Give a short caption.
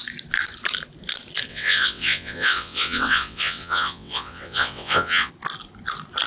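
Gum chewed right up against a microphone.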